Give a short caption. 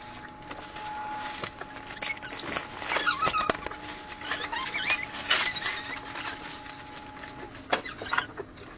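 Clicks, light knocks and plastic-bag rustling from groceries being handled and put away in a refrigerator.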